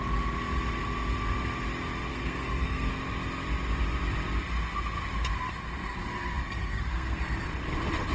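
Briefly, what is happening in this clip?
Kart engine heard on board, its pitch climbing steadily along two straights.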